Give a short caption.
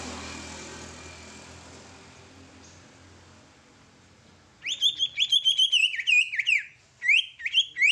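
Cucak ijo (green leafbird) singing two loud runs of rapid, falling whistled notes.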